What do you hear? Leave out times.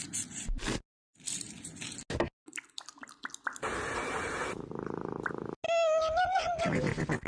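A run of short, sharp taps and clicks.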